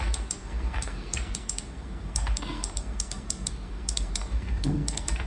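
Computer keyboard keys and mouse buttons clicking irregularly, a few clicks a second, over a low steady hum.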